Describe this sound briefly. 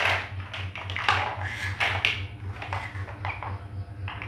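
Hard plastic toy building bricks clattering and clacking as hands rummage through a loose pile, pick bricks out, set them down and press them together.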